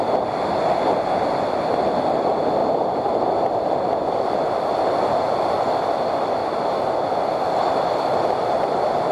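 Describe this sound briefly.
Motorcycle riding at speed heard through a bike-mounted action camera: a steady, dense rush of wind on the microphone mixed with engine and tyre noise, with a faint steady high whine over it.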